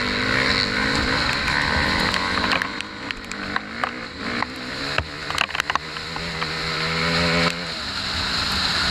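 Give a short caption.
Motocross bike engine revving hard and rising and falling with the throttle, heard from the rider's own bike.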